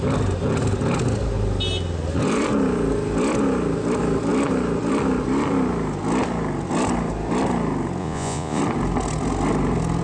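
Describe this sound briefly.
Tuned Mercedes-Benz CLS63 AMG twin-turbo V8 running through its exhaust.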